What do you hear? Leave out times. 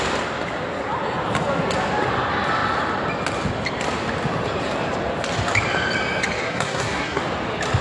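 Badminton rackets striking a shuttlecock during a doubles rally: sharp hits at irregular intervals, over steady background chatter of voices in the hall.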